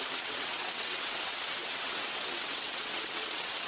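Heavy hail mixed with rain pelting the street and parked cars: a dense, steady rush of countless small impacts.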